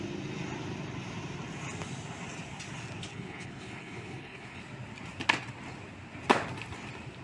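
Two sharp wooden knocks about a second apart, heavy timber planks or blocks being knocked or set down, over a steady engine running.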